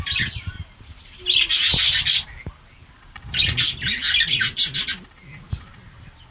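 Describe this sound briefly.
Budgerigars chirping and chattering in several short bursts.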